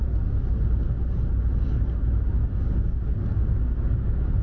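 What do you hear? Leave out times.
Steady low rumble of road and engine noise from a car driving at motorway speed, heard from inside the car.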